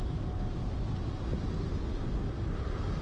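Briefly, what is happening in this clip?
Wind buffeting a GoPro Hero 9's microphone while riding a bicycle at speed, with a faint steady hum running under the rush.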